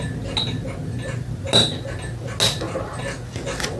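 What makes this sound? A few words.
watchmaker's tool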